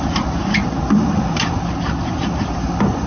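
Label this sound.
screwdriver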